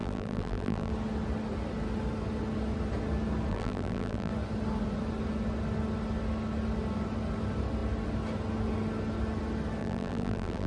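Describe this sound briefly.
Steady electric motor hum of bakery machinery with a constant low tone.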